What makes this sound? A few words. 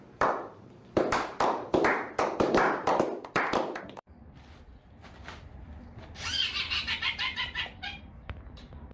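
budgie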